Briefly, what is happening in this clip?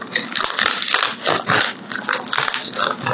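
Packaging crinkling and crackling in quick, irregular crackles as a package that is hard to open is pulled and worked open.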